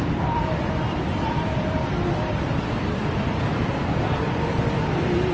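Steady city traffic noise rising from the streets below, with a few short, faint horn-like tones over the constant rush.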